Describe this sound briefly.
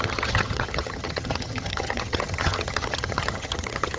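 Heavy hail pelting down in a dense, irregular patter of ticks.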